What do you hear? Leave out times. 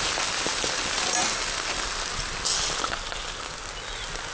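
Beef sizzling as it cooks over a fire: a steady hiss full of small crackles, with a few sharp pops.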